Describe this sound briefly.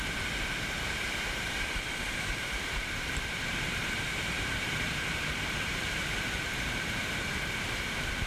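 Wind buffeting the microphone over the wash of small waves running up a sandy beach: a steady, deep rushing noise with a faint constant high tone in it.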